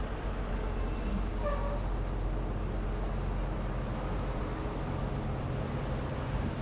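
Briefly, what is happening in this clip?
Parked semi-trucks' diesel engines idling: a steady low drone with a few faint clicks over it.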